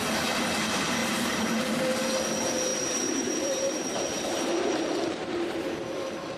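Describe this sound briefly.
Metre-gauge electric passenger train, an HGe 4/4 II locomotive with its coaches, running past on a curve. Its wheels give off thin high squeals over the rolling rail noise.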